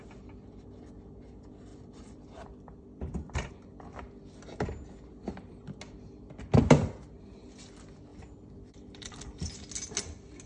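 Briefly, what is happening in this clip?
Handling noise from a hard plastic pistol case being opened and a Tanfoglio Stock II pistol being lifted out and handled on a cloth-covered table: scattered clicks, knocks and rattles with a few louder knocks, over a steady low hum.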